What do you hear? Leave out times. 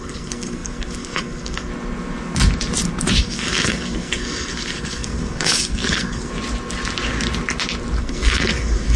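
Gloved hands working a new rubber CV boot over the grease-packed joint of a 2019 Chevrolet Spark CV axle. Irregular rubbing and handling noises with scattered sharp clicks and knocks.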